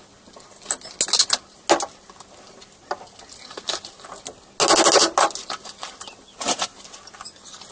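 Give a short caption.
Leather and small metal hardware being handled while a sheath is put together: scattered light clicks and taps.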